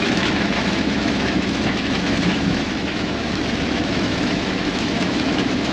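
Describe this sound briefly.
Rain falling on a car's windshield and roof, heard from inside the cabin while driving on a wet road, over a steady low drone of engine and tyre noise.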